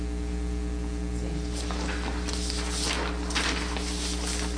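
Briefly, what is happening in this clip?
Steady electrical mains hum with a ladder of overtones.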